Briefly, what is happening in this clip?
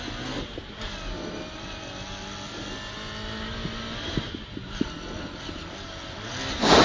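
Ford Escort RS2000 rally car's four-cylinder engine heard from inside the cabin, revs rising and falling through the gears.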